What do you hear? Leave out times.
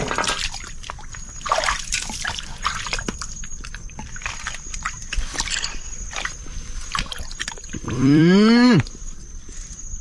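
Water sloshing and splashing in a shallow tidal pool as a giant mud crab is worked at in the water, over a steady high insect whine.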